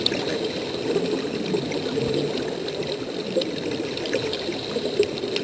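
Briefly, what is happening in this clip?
Steady bubbling and rushing water heard underwater, from air streaming out of a surface-fed diving helmet.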